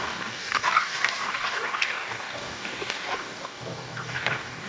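Wooden paddle stroking through lake water from a small boat: irregular splashes and drips between strokes.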